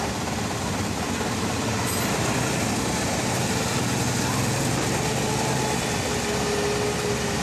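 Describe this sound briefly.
Kubota mini excavator's diesel engine running steadily as it digs and swings loads of soil, with a tone that rises and falls as the arm works.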